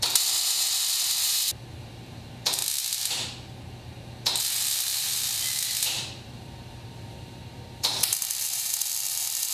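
Wire-feed (MIG) welder arc hissing and crackling in four bursts of one to two seconds each as a sheet-steel firewall seam is welded in, the tacks now being run into full beads. A steady low hum carries on between the bursts.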